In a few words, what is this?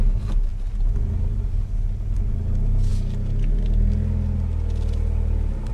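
car engine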